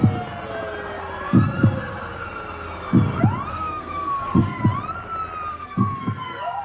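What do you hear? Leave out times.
Several emergency-vehicle sirens wailing over one another, rising and falling.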